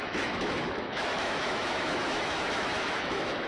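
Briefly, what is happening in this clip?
Heavy small-arms gunfire in an armed clash: several weapons firing rapid shots and automatic bursts that run almost without a break.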